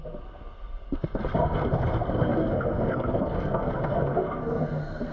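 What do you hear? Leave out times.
Muffled underwater water noise heard through a submerged camera.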